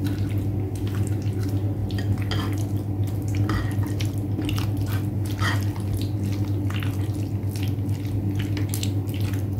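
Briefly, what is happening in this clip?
Silicone spatula folding a mayonnaise-coated potato salad in a glass bowl.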